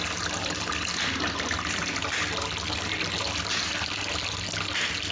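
A hand swishing through bath water and lifting out the soft, half-dissolved remains of a bath bomb, with several splashes over a steady watery hiss.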